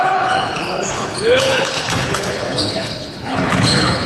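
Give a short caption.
Basketball game in a gym: the ball dribbling on the hardwood floor and players' voices, echoing in the large hall.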